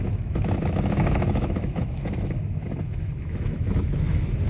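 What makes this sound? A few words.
steering rack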